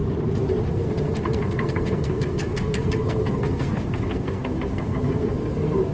wind blows through the rigging
the city, the country & me: july 16, 2009